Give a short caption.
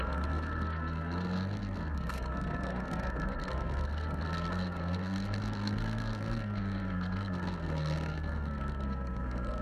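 Honda ATC70's small single-cylinder engine running under way, its pitch rising and falling with the throttle.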